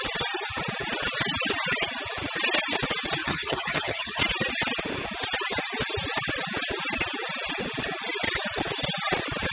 Kolhapur, Rankala lake, Infernal swing
India, Maharashtra, Kolhapur, Park, Swing, Children